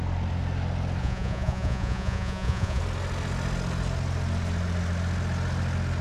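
Engine of a trailer-mounted generator running steadily: an even, low hum that does not change, over a haze of street noise.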